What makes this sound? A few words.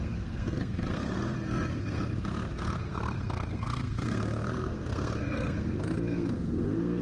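ATV engine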